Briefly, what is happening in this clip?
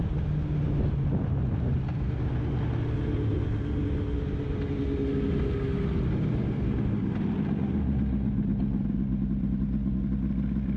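Snowmobile engine running under way.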